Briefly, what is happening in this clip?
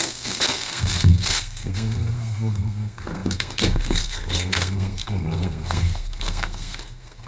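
Rustling and crinkling of trading-card packaging and a rigid card box being handled, with scattered taps and clicks.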